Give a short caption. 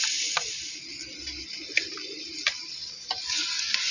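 Chopped vegetables sizzling as they fry in a clay cooking pot, stirred with a steel ladle that clicks and scrapes against the pot.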